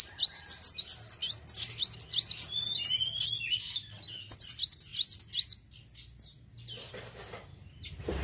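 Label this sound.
sunbird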